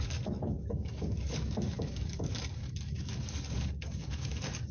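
Passenger train running, heard from inside the carriage: a steady low rumble of wheels on rail, with irregular sharp clacks as the wheels cross rail joints and points.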